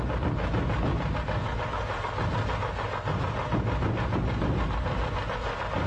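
A troupe of large dhol drums played together with sticks, loud and continuous, with dense strokes running into a deep rumble.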